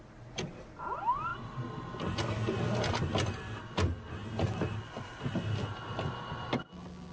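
A VHS cassette being loaded into a VCR: a run of mechanical clicks and clunks with a motor whirring, a short rising whine near the start and one loud clunk about halfway through, then a steady low hum in the last second as the deck goes to play.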